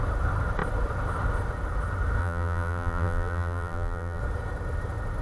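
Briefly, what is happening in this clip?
Motorcycle engine running steadily at road speed, with low wind rumble on the microphone.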